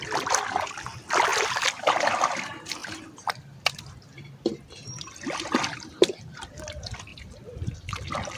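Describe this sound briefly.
Hands and feet sloshing and splashing through wet mud and shallow muddy water, in irregular bursts with small sharp slaps.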